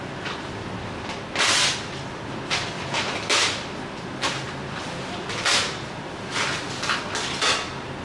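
A sheet of paper being torn into pieces: about ten quick rips in an irregular rhythm, the longest and loudest about one and a half seconds in.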